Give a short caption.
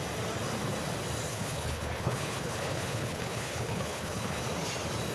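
Model freight train running on its track: a steady rolling rumble and rattle of wheels and cars.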